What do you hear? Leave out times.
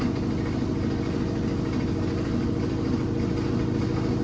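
Front-loading washing machine spinning up toward full spin speed: a steady motor and drum hum whose tone slowly rises in pitch as the drum speeds up.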